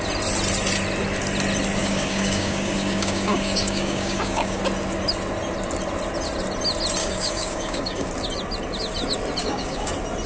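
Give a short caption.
A hen clucking softly as she forages, with her newly hatched chicks peeping in short, high chirps around her.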